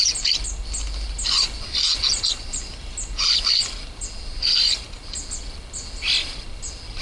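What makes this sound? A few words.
starling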